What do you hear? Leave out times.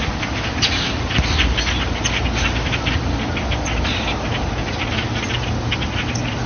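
A large flock of birds calling as it flies over: a dense, steady chatter of many short overlapping calls.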